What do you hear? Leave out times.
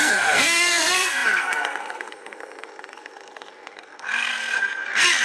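HPI Savage nitro RC monster truck's Novarossi .28 big-block engine revving hard, its pitch climbing and falling with each burst of throttle. It runs untuned on its first tank.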